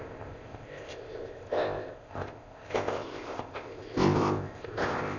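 Footsteps on the stony floor of a tunnel, irregular steps about one a second.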